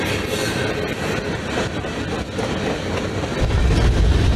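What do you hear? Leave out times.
Freight train of covered hopper cars rolling past close by, a steady rumble of wheels on rails.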